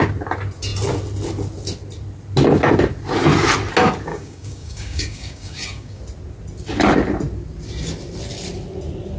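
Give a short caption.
Chopped vegetables being packed by hand from metal bowls into a large plastic jug for pickling.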